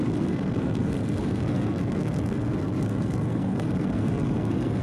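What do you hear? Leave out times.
Jet airliner's engines at takeoff power, heard from inside the cabin over the wing: a loud, steady, deep roar during the takeoff roll and liftoff.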